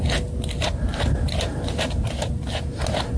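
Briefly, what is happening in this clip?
Gloved hands working wet mud and dry, matted grass at the water's edge: irregular crunching and crackling.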